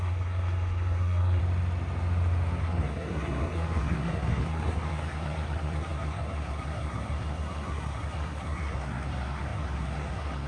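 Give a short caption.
John Deere 2840 tractor's six-cylinder diesel engine running steadily at low speed while the tractor moves slowly.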